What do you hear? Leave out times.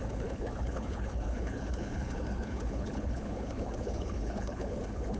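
Aquarium water circulating: steady bubbling and trickling, with a faint steady hum underneath.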